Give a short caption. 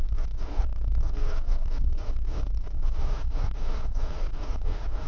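Steady engine drone and road noise heard inside the cab of a heavy vehicle cruising on a highway, deep and constant without gear changes or breaks.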